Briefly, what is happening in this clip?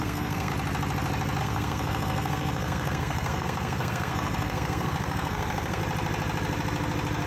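A single-cylinder diesel engine running steadily under load, driving a floating fish feed extruder that is turning out pellets.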